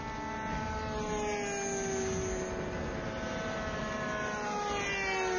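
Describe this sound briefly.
Several radio-controlled model warplanes flying overhead together, their motors and propellers making overlapping steady tones that each slowly drop in pitch as they pass.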